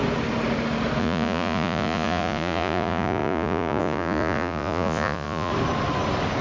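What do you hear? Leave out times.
Classic lorries driving past one after another, their diesel engines running and tyres on the road.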